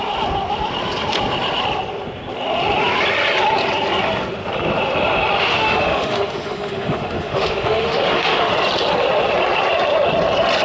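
Axial 6x6 RC crawler truck's electric drivetrain whining, swelling and easing off in repeated surges as it is throttled over rock, with its tyres scraping on the stone.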